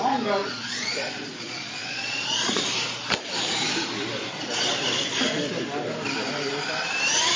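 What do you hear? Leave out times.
Electric RC monster trucks racing on a concrete floor, their motors whining and rising and falling in pitch with the throttle.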